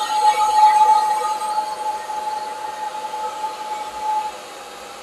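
Handheld hair dryer running with a steady whine, aimed at the scalp, fading out about four seconds in.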